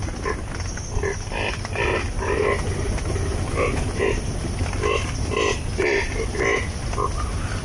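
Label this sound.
animal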